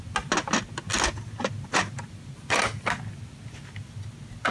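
Plastic Lego pieces clicking and clattering against each other as a Lego train car's roof sections are handled and fitted back on: a string of irregular sharp clicks, the loudest a little under three seconds in.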